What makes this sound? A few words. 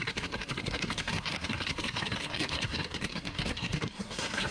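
car jack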